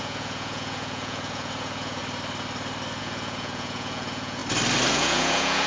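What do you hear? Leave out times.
Small petrol engine of a portable bandsaw mill running steadily at idle.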